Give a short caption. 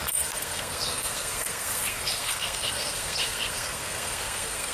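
Outdoor ambience.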